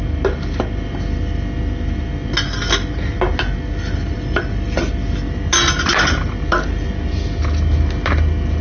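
Wooden spatula tapping and scraping against a stainless steel bowl: scattered light clinks, with the loudest cluster a little past the middle.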